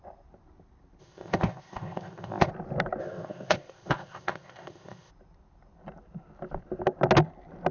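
Rustling with a run of sharp clicks and knocks from handling the air rifle and the phone camera on its scope, starting about one and a half seconds in and loudest near the end.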